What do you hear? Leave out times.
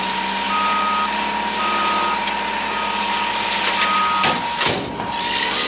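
Diesel bulldozer working a landfill.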